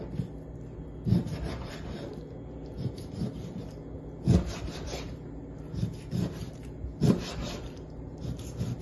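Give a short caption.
Kitchen knife sawing crosswise through a skinned barracuda and its backbone, cutting it into bone-in steaks.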